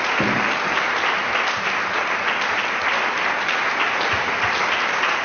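Congregation applauding: many hands clapping at a steady level throughout.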